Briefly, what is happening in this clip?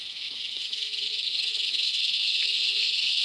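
Insect chorus.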